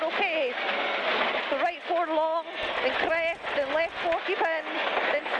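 Ford Focus WRC rally car's engine running hard at speed on gravel, its pitch rising and falling with the throttle and gear changes, with stones and gravel rattling against the car in rough spells. It is heard through the crew's intercom.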